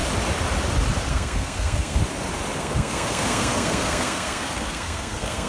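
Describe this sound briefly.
Small surf breaking and washing up the beach at the water's edge.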